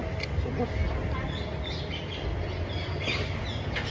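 Birds chirping faintly and on and off over a steady low outdoor rumble.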